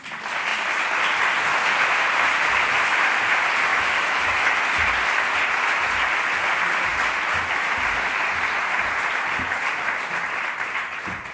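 Audience applauding: it swells quickly at the start, holds steady, and tapers off near the end.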